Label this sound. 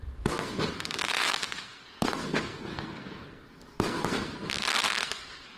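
fireworks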